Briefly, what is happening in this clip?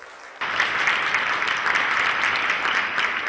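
An audience applauding.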